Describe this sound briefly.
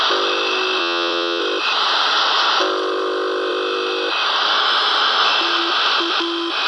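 Shortwave receiver tuned to 4220 kHz playing an unidentified signal over steady static hiss.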